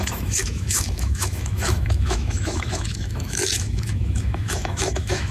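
Golden snub-nosed monkey biting and chewing crisp lettuce stalks: a quick run of crunches and clicks, the loudest crunch a little past halfway.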